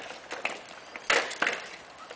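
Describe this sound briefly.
Child's plastic tricycle with hard plastic wheels rolling over a wet concrete slab: scattered rattles and knocks over a steady background hiss.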